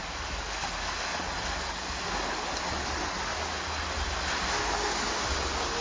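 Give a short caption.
Small waves breaking and washing onto a pebbly shore in a steady surf wash, with wind rumbling on the microphone.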